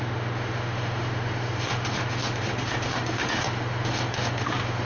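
Tarot deck being shuffled in the hands: a quick run of sharp card clicks and flicks, starting about two seconds in and lasting about three seconds.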